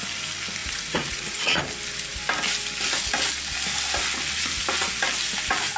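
Carrot, potato and hotdog strips sizzling in hot oil in a non-stick frying pan as they are stirred with a wooden spatula, with the spatula knocking and scraping against the pan every second or so.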